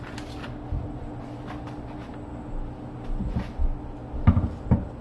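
Chopped broccoli being scooped up by hand from a wooden cutting board: rustling and a few short knocks on the board, a small cluster of them in the second half, over a steady low kitchen hum.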